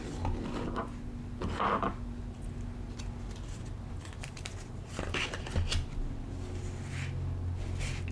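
Long fingernails tapping and scratching on a small cardboard card box, with a loud rasping scrape about one and a half seconds in and a few sharp taps around the middle. Near the end, soft paper rustles as the cards are slid out and spread on the desk.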